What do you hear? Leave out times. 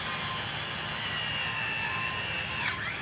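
Electric tool motor running with a steady high whine over a rushing noise.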